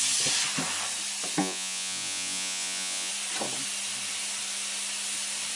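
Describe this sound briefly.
Hot-air plastic welding gun blowing a steady hiss of compressed air through its nozzle as it melts a polyethylene filler strip into a barrel seam, over a steady low hum.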